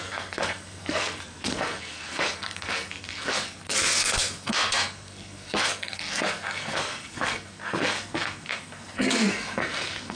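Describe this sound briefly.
Footsteps and handling noise on a concrete garage floor.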